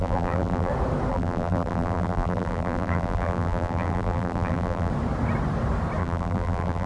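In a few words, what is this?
outdoor ambience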